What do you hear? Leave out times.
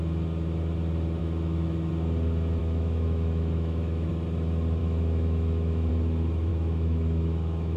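Cessna 172SP Skyhawk's four-cylinder Lycoming engine and propeller running steadily at climb power, heard from inside the cockpit as a loud, even drone.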